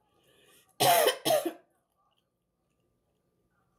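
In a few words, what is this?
cough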